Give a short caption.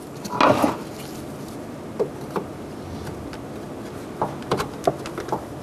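Scattered sharp clicks and light plastic rattles as wiring harness clips and corrugated loom are pulled free from the electric cooling fan assembly.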